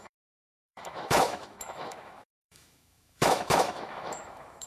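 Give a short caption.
1911 pistol firing outdoors.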